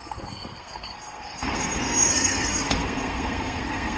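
Electric commuter train rolling past: a steady rumble of wheels on rail that gets suddenly louder about one and a half seconds in, with faint high squealing tones over it.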